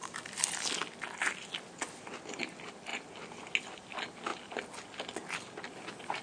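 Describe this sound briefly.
A person biting and chewing crispy fried chicken, close to the microphone: repeated sharp crunches of the battered crust between softer chewing.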